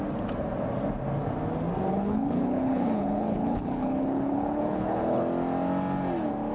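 V8 car engine and exhaust heard from inside the cabin, accelerating hard from a stop. The engine note climbs, drops at a gear change about two and a half seconds in, then climbs again and drops at a second shift near the end. The exhaust has just been repaired with a new mid-pipe after several exhaust leaks.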